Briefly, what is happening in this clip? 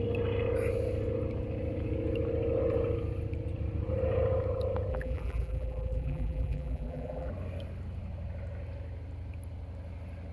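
A distant engine running steadily as a low, pulsing drone that slowly fades away.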